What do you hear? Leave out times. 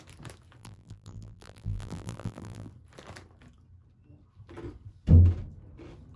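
Foil snack bag crinkling and rustling as it is handled.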